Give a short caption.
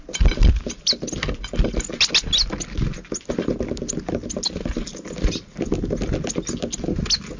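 Blue tits and great tits pecking at suet balls and hopping on a ceramic plate close to the microphone: a busy run of quick taps and claw clicks, with loud fluttering thumps of wings as birds land and take off.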